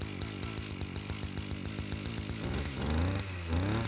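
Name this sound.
brush cutter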